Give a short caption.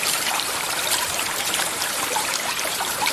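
Stream flowing steadily: an even, unbroken rush and trickle of running water.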